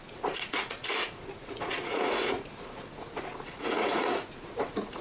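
Cutlery and dishes being handled: a few sharp clinks about half a second in, and three short scraping sounds of about half a second each.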